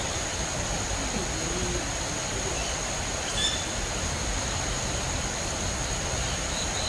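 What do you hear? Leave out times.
High-pitched calls of a young owl.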